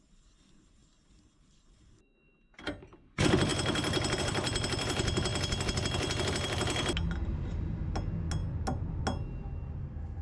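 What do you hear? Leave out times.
Impact wrench hammering on the rear wheel hub's axle nut.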